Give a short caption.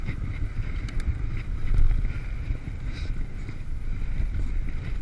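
Mountain bike rolling over a dirt trail: an uneven low rumble of tyres and wind buffeting the microphone.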